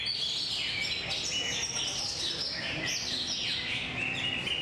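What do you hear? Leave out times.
Several caged green leafbirds (cucak ijo) singing at once in competition. The result is a dense, unbroken tangle of high whistles and chirps that sweep quickly up and down in pitch.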